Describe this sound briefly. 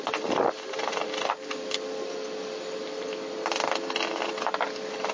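Sharp knocks and cracks of a hatchet blade, held short by its head, chopping and splitting thin strips of wood.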